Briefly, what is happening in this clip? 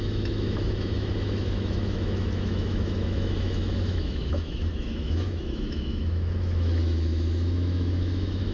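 Peterbilt 359's 425 hp Caterpillar 3406 inline-six diesel running steadily under load while hauling a heavy trailer.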